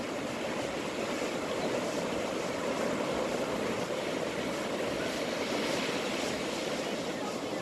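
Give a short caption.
Ocean surf breaking offshore and washing up the sand: a steady rush that swells and eases as each wave comes in.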